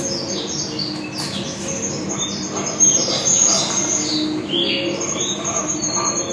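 Small birds chirping in short, quick falling notes, scattered throughout, over a faint steady high-pitched trill.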